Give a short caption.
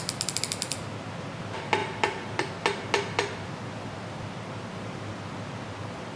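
Hand ratchet clicking as it runs bolts down on an engine block.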